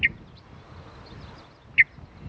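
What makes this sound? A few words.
birds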